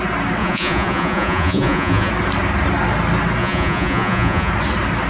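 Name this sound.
tape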